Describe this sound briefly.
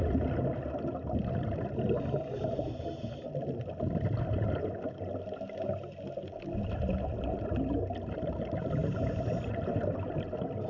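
Underwater sound of a scuba diver breathing.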